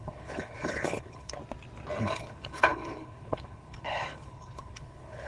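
A person slurping soup from a wooden ladle, several short slurps with breaths between.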